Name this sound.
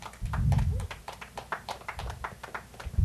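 keyboard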